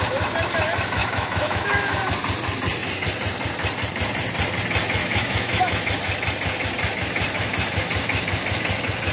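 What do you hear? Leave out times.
Belt-driven paddy threshing drum powered by an engine, running steadily with an even rapid pulse while rice sheaves are held against it to strip the grain.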